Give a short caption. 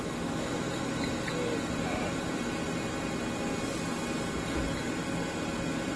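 Nomura NN-20YB Swiss-type CNC lathe running under power: a steady machine hum with several steady tones over an even noise.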